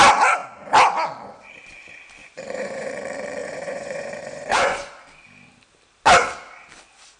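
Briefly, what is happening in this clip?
Dogs growling at each other, a steady rumbling growl broken by about a dozen short, sharp barks and snaps.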